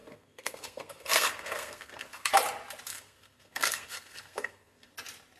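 Fresh banana leaves rustling and crinkling in several short bursts as they are pressed and folded into a steel pan to line it.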